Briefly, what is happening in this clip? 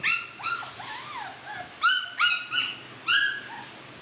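Young puppies yipping and yelping.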